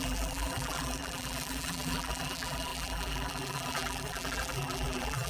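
Excavator's diesel engine running steadily, with a few faint knocks.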